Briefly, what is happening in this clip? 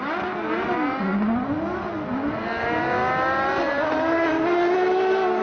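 Porsche Carrera GT, Lotus Exige and Porsche 996 GT3 sports-car engines at full throttle in a side-by-side race, several engine notes climbing in pitch through the gears.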